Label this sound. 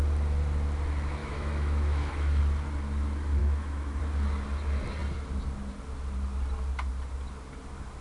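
quadcopter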